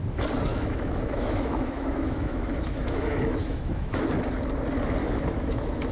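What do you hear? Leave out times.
Mountain bike ridden fast down a dirt freeride trail.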